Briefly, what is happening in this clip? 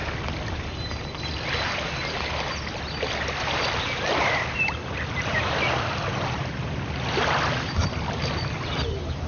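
A bird calling in a quick run of short, arching chirps over a steady low rumble.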